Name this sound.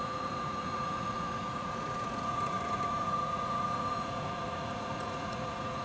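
mixer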